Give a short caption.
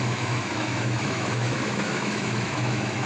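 Bowl cutter with a spinning steel bowl running steadily as it grinds meatball dough: a loud motor drone over a constant low hum.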